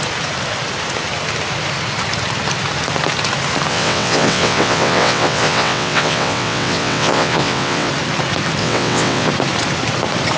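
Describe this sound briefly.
Steady rain falling, with many scattered sharp drop hits.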